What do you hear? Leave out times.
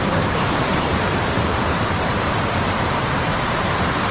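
Waterfall: a steady, loud rush of falling water with no let-up.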